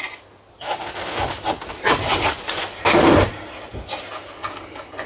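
Hand screwdriver scraping and turning in a screw on a Husqvarna 2100 chainsaw's plastic top cover, with faint rubbing and small clicks. A brief louder noise comes about three seconds in.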